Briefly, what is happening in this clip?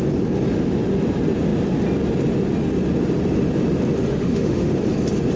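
Steady cabin noise of an Airbus A320-family jet airliner in its climb after take-off: an even, low rumble of engines and rushing air, heard from inside the cabin.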